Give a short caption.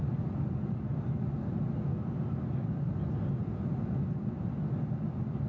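Steady low rumble of jet airliner cabin noise at cruising altitude, heard inside the cabin by a window seat.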